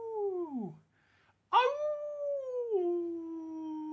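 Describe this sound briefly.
Two long, wolf-like howls.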